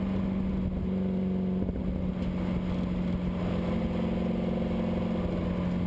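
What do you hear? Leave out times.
Stock exhaust of a 2012 Mercedes C63 AMG Coupe's 6.2-litre V8, picked up at the rear bumper. The engine note falls as the car slows.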